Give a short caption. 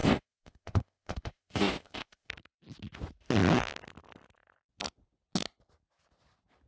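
Human farts, one after another: many short blasts with gaps of silence between them, and two longer pitched ones.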